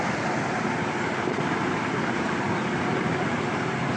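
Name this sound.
ambience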